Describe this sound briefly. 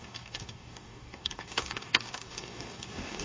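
Light metallic clinking and jingling of fishing tackle being handled: a spinnerbait's blades and hooks and a baitcasting reel, in scattered quick ticks.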